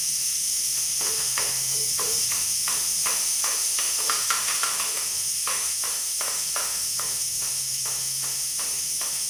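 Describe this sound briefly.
Wooden spatula scraping blended pumpkin soup out of a plastic blender jug.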